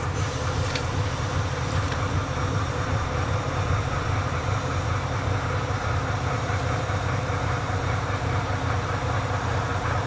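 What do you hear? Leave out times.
Soviet-built diesel locomotives, a 2M62 leading a 2TE10U, rolling slowly past at close range with their diesel engines running.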